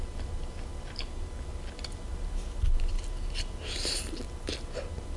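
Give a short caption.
Close-miked chewing and biting of soft food, with faint clicks of chopsticks and a spoon against a ceramic bowl.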